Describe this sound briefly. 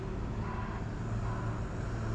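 Diesel engines of earthmoving machinery (excavators and articulated dump trucks) running steadily with a deep hum.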